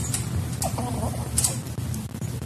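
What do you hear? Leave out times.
Fox squirrels eating sunflower seeds: irregular sharp clicks of shells being cracked, with short bouts of low clucking calls now and then.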